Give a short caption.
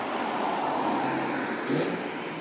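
City street traffic: a motor vehicle passes close by on the road.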